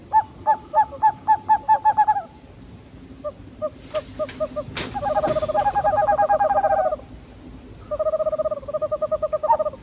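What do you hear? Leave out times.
A few groups of short, rapidly pulsed calls.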